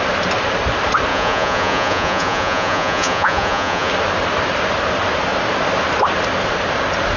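Lamb liver, heart and kidney pieces sizzling in a wire grill basket over hot charcoal: a steady hiss with four sharp pops.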